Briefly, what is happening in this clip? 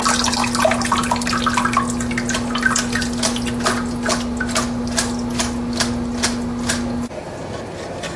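Hot chicken broth poured through a plastic colander into a bowl in the sink.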